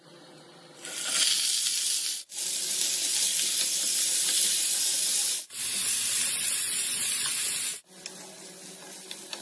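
Food sizzling as it fries in a hot pan, a steady hiss that breaks off sharply for an instant three times and is quieter for the last few seconds.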